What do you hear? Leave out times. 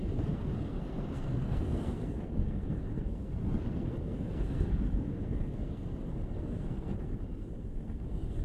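Wind rushing over a camera microphone during paraglider flight: a steady, low, buffeting rumble of airflow.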